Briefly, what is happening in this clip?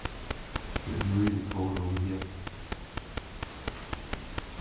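Recording of a Rolls-Royce Merlin aero engine played back through a small speaker.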